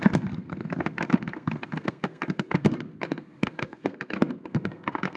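Fireworks going off in a rapid, continuous barrage: a dense, irregular run of pops, bangs and crackles, many a second.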